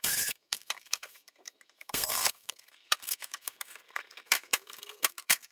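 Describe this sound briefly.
Screws being undone from the sheet-metal casing of a split-system air conditioner's outdoor unit. The tool gives short bursts of rapid mechanical clicking, dozens of times, with brief gaps between.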